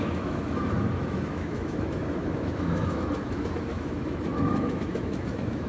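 Miniature ride-on railway train rolling along the track: a steady rumble of the wheels, with faint clicking in the middle stretch.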